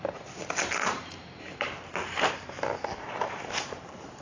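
Pages of a hardcover picture book being turned by hand: a string of short paper rustles and crackles, the loudest about half a second in.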